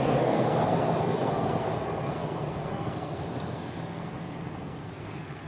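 Engine rumble of a passing vehicle, steady and low, fading gradually as it moves away.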